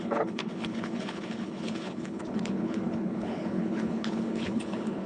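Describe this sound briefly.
Cardboard shipping box being opened by hand and packing material rustled and pulled out, with scrapes and sharp clicks.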